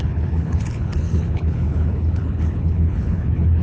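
Shell of a large cooked tiger prawn cracking as it is peeled by gloved hands, a few sharp clicks and crackles over a steady low hum.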